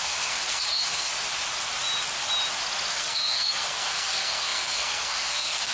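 Nature ambience: a steady soft hiss like light rain, with a few faint, short bird chirps.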